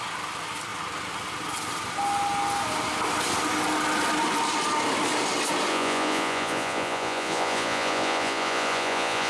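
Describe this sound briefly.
A steady warning tone.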